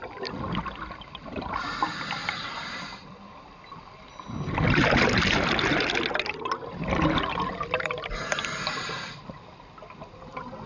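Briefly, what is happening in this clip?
Scuba diver breathing through a regulator underwater.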